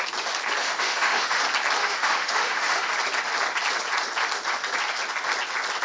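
Audience applauding: a round of clapping that starts suddenly and keeps up at an even level, marking the end of a talk.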